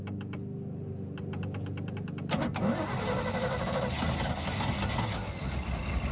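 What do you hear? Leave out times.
Newly built 350 Chevy V8 marine engine in a ski boat running.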